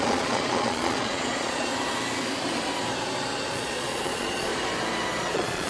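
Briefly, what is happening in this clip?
iRobot Roomba 692 robot vacuum running on carpet: a steady whir of its motor and brushes with a faint whine, and a few brief knocks.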